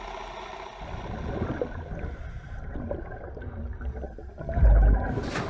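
Underwater sound of bubbles gurgling over a low rumble, with a louder low surge about four and a half seconds in.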